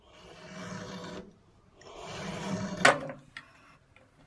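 Marking a cut line across an ash board against a steel square: two scratchy strokes of about a second each, with a sharp click about three seconds in.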